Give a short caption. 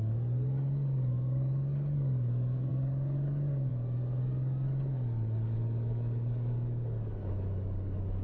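Large touring motorcycle engine idling steadily while the bike stands at a junction.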